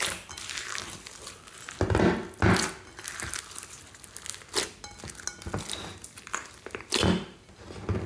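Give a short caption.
Clear slime loaded with foam beads, glitter and sequins being squeezed, stretched and poked by hand, giving irregular crackles and clicks.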